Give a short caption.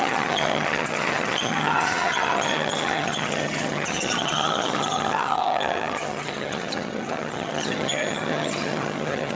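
Fencing footwork thudding on the piste with sharp clicks of foil blades, in a large echoing hall. Voices call out several times.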